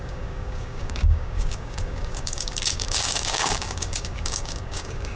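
Crinkling and tearing of a trading-card pack wrapper being handled and torn open, in scattered crackles with a dense, loudest burst between about two and a half and three and a half seconds in.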